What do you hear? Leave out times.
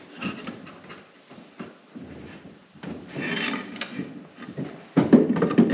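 Wooden frame pieces being handled and fitted.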